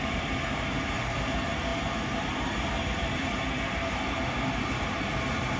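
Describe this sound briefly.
Live band's wall of heavily distorted electric guitar noise: a dense, unbroken drone at steady loudness, with no beat or vocals.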